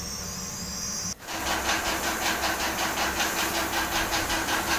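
Aluminium pressure cooker whistling: steam hissing out under the weight valve in rapid, even pulses with a steady tone, starting about a second in after a brief break. Before that, only a low steady hum.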